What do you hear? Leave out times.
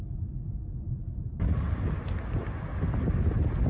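Steady low rumble of a car driving, heard from inside the cabin.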